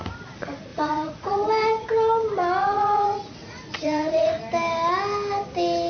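A young child singing unaccompanied in a high voice, holding notes that slide up and down, in short phrases with brief pauses between them.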